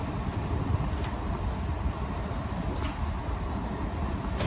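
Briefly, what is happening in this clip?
GE PTAC wall air conditioner running steadily, with a few faint ticks over the even machine noise.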